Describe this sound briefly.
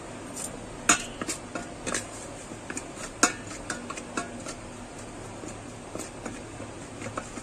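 A steel spoon stirring ground spices into a paste in a stainless steel bowl, clinking and scraping against the metal in irregular clicks.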